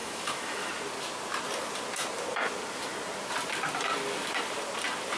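Small hard clicks and taps of an OO gauge model steam locomotive being handled and set onto the rails: a few separate clicks, the loudest about two and a half seconds in, then a quick run of small ticks near the end.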